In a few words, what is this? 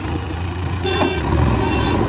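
backhoe loader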